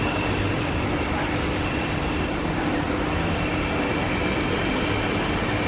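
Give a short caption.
SP1900 electric multiple-unit train standing at a platform, its equipment giving a steady hum.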